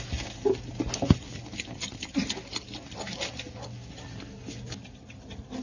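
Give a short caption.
Close-up eating sounds of a meerkat rummaging in shavings: irregular crunching, crackling and scratching clicks as it chews its food and claws through the bedding, over a low steady hum.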